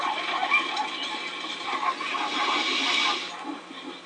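Film soundtrack from a television: a loud rushing, hissing noise that sets in suddenly and dies away about three and a half seconds in, over a faint steady hum.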